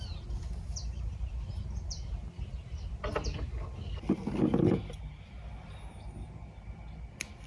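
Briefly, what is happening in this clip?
Hands working at a wooden workbench: a pencil scratching marks on a wooden stick, with rubbing and handling of twine and a few sharp knocks on the wood. Small birds chirp briefly in between.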